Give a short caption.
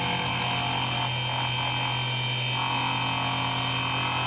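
Milling machine running steadily.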